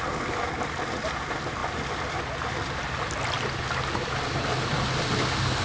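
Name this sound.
motorboat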